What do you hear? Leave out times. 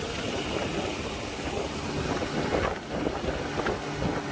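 Outboard motor of an open fishing boat running steadily under way, with wind rushing over the microphone.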